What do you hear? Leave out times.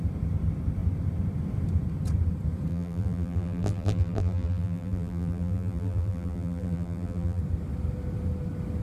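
Airbus A319 cabin noise on approach with flaps extended.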